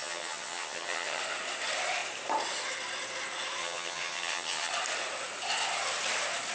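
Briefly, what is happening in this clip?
Small wheeled soccer robots' drive motors whirring as they move over the carpet.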